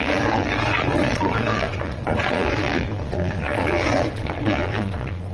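A metal ladle stirring thick meat curry in a large aluminium pot, in irregular strokes.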